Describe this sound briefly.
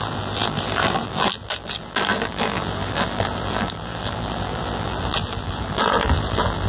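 Rottweiler puppies about five weeks old playing and scrambling over fleece mats and toys: scattered light knocks, crackles and rustles.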